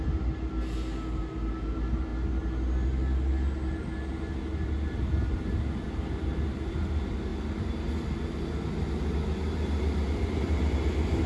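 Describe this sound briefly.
Class 158 Sprinter diesel multiple units pulling away, their underfloor diesel engines working under power in a steady low drone that grows louder as the units come past.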